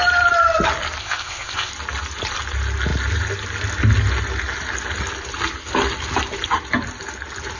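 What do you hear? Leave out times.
Wooden spatula stirring squid roast in a non-stick pan: scattered knocks and scrapes against the pan over a faint sizzle of the simmering masala.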